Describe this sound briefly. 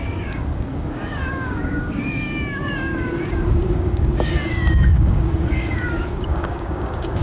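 Several cats meowing, many short falling calls one after another and sometimes overlapping, over a steady low hum.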